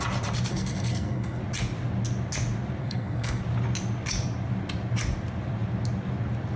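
Metal striker scraped against a ferrocerium fire rod: a quick run of fine scratching at first, then a series of short, separate scrapes about every half second, under a steady low hum.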